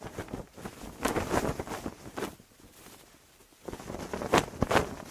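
Cloth flag flapping in the wind: irregular flutter with quick cracks, in two spells with a quieter lull of about a second in the middle.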